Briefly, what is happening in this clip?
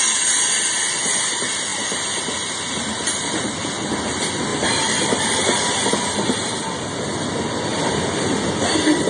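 Freight train's covered hopper cars rolling past, with the steady running noise of steel wheels on rail.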